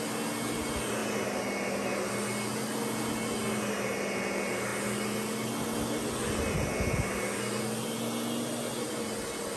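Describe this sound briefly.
Lindhaus Diamante upright vacuum cleaner running on carpet.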